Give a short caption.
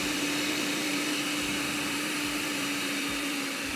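Electric food processor kneading a flour and gram-flour dough.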